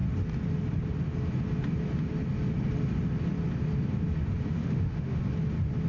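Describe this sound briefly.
Cabin noise of an Airbus A350-900 taxiing: a steady low rumble from its Rolls-Royce Trent XWB engines at taxi power and the rolling airframe, with a faint steady hum.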